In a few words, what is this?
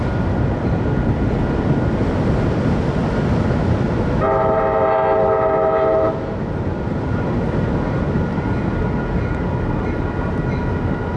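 train horn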